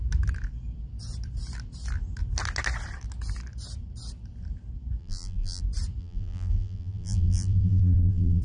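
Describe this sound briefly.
Aerosol spray paint can hissing in many short bursts, one after another.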